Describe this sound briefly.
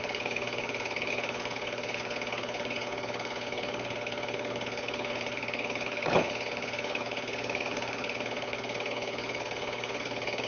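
Film projector running: a steady mechanical whir and clatter of its mechanism.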